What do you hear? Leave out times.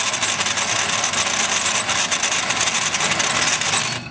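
Cordless drill turning a 2¾-inch hole saw in a tube notcher, cutting a notch into a 1.5-inch metal tube.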